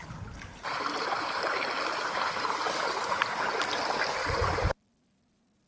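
Water trickling, likely meltwater from a melting snow patch, rising to a fuller running-water sound about a second in, then cutting off abruptly near five seconds.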